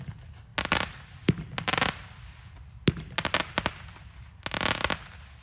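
A 200-gram consumer fireworks cake firing its aerial shots. Single sharp reports come about every second and a half, and four short bursts of rapid crackling follow them overhead. The last crackling burst dies away shortly before the end.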